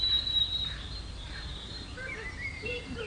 near a bee best, passengers waklking by in the distance, birds, a plane flies by
soundmap international: social ambiences/ listen to the people in & outdoor topographic field recordings